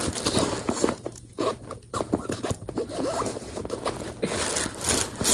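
Irregular rustling and light clicks as items are handled and slipped into the pockets of a handbag, with the lining brushing against the hand.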